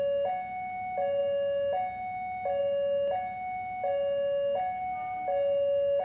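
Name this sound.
level crossing alarm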